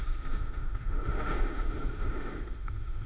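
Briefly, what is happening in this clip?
Wind rushing over the microphone of a skier's body-worn camera at speed.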